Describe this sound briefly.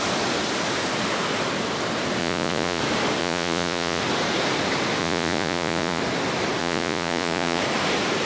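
Ocean surf washing on a beach, heard as a continuous, even rushing noise with almost no swell or break in loudness.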